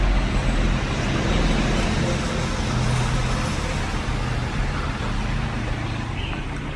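Royal Enfield Thunderbird 350's air-cooled single-cylinder engine idling steadily, a low even thump.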